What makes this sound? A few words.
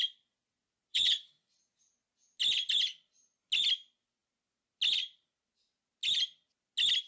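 budgerigar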